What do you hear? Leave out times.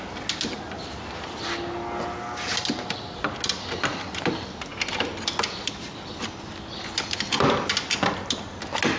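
Ratchet wrench with a 15 mm socket clicking in short, irregular runs, with light metal clinks, as the alternator mounting bolts are loosened.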